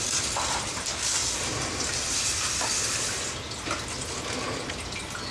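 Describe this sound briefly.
A crinkly plastic snack bag rustling and crackling in irregular bursts as a small pet bird pecks and tugs at it.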